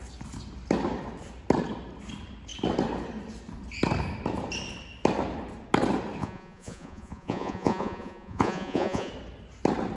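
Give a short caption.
Tennis rally on an indoor hard court.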